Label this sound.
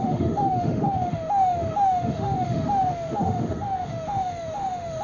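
siren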